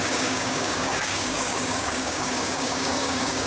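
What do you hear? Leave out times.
Eggs sizzling steadily in hot oil in a stainless steel wok as they are broken up and scrambled with a wooden spatula, with a few sharp clicks of the spatula against the pan.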